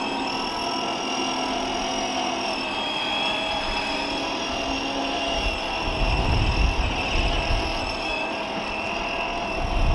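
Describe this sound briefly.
Children's electric ride-on toy car, a Lamborghini Urus replica, driving under remote control with a steady high whine from its drive motors and gearbox.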